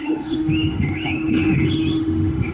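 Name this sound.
bird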